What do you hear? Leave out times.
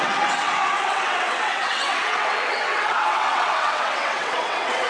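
Basketball game in a gymnasium: steady crowd chatter and calls from the stands and bench, with the ball bouncing on the hardwood floor as it is dribbled.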